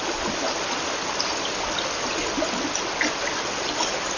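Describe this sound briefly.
Steady rain falling, an even hiss with many single drops ticking sharply through it.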